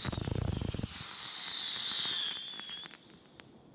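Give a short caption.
Three 500-gram consumer fireworks cakes firing a rapid barrage close up.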